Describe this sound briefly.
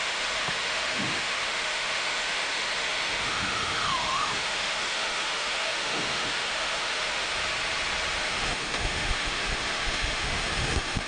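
Steady rushing cabin noise in a Boeing 737-800 cockpit as the airliner rolls along the runway after landing, with a low rumble and bumps from the wheels on the runway surface.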